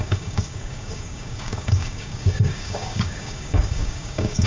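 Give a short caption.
Handling noises: scattered taps and knocks as a rubber bench mat is laid and smoothed on a counter.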